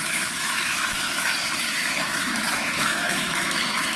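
Audience applauding: many hands clapping at once in a steady patter.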